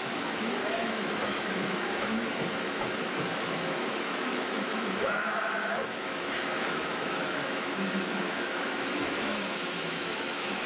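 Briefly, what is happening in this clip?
Miyano ANC-35 CNC turning center running, a steady mechanical noise as its turrets move through a cycle.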